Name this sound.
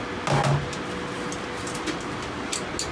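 pliers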